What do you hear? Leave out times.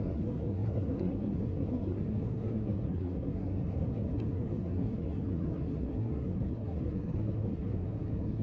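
Airbus A319 jet engines at takeoff thrust, heard inside the cabin as a loud, steady, low-pitched drone through the takeoff run and climb-out.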